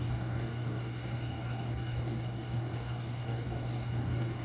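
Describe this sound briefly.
Whirlpool top-load washer with an agitator running, a steady loud motor hum with a grinding, rattling drone, which the owner suspects comes from the pump.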